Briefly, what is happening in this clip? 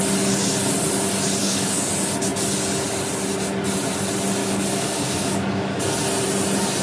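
Gravity-feed air spray gun hissing as it sprays paint onto a car roof.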